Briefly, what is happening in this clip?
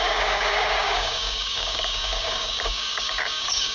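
Steady hiss and electrical hum.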